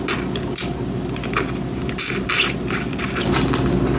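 Close-miked eating sounds from a sauce-coated shrimp bitten off the fingers: a few soft mouth clicks and smacks, then a couple of short wet bursts and a faint hiss a little past the middle.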